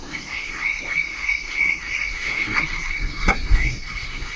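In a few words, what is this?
frog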